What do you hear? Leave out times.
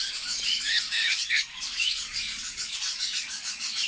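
Budgerigars chattering: a steady, dense run of quick high chirps, squeaks and squawks.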